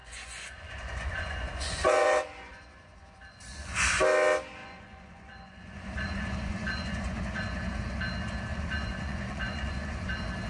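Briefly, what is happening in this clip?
Diesel locomotive horn sounding three short blasts.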